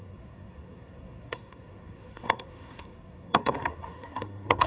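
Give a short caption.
Scattered light clicks and taps of handled metal tools.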